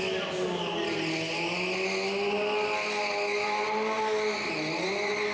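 Sportbike engine held at high revs through stunt riding, its pitch wavering up and down and dipping briefly about four and a half seconds in.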